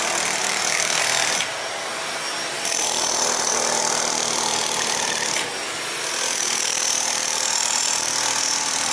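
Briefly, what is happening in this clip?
Handheld electric rotary hammer with a chisel bit chipping concrete off a reinforced wall around steel rebar.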